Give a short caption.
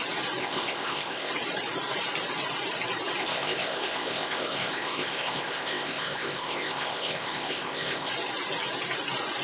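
Steady rain falling on clay roof tiles: a dense, even hiss of drops that holds at one level throughout.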